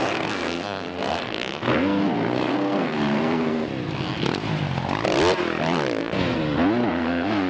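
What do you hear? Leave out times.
Motocross dirt bike engines revving hard as bikes race past one after another, pitch rising and falling with each throttle change and shift.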